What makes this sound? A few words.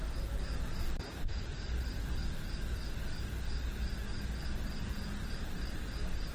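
cricket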